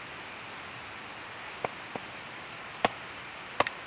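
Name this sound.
machete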